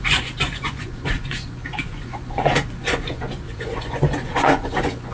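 Gloved hands handling a cardboard card box and its foam insert: scattered rustles, scrapes and light knocks as the lid is put back on. The loudest knock comes about three-quarters of the way through. A low steady hum runs underneath.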